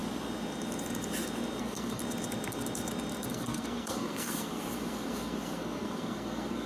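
Typing on an HP dv6z-7000 laptop's keyboard: a run of light key clicks, with one sharper keystroke about four seconds in, stopping about a second later.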